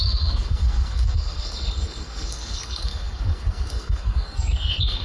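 Woodland birds singing: short chirps, one just at the start and a cluster of rising and falling notes near the end. Underneath runs a low, uneven rumble, which is the loudest part.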